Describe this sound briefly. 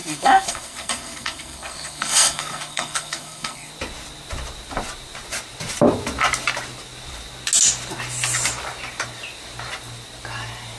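A series of short, sharp clicks and taps.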